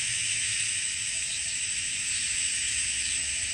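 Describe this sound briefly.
Steady high-pitched hiss of outdoor garden ambience, even and unbroken.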